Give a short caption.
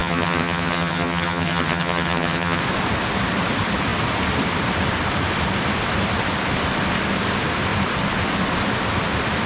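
Waterfall: falling water splashing in a steady, even rush with no breaks or changes.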